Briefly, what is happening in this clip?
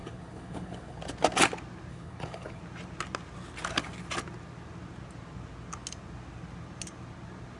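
Cardboard CPU retail box and the stock Intel heatsink cooler being handled and unpacked: scattered sharp clicks, taps and short rustles of cardboard and plastic.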